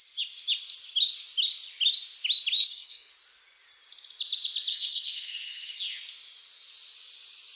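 Birdsong: repeated quick notes sliding down in pitch, several a second, then a fast trill from about three and a half seconds in, growing fainter toward the end.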